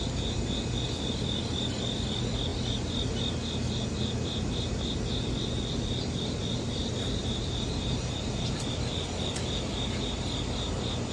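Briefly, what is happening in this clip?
A cricket chirping steadily, one high note repeated at an even, rapid pulse, over a low background rumble.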